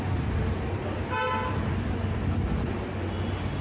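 A single short vehicle horn toot about one and a half seconds in, one flat tone, over a steady low background hum.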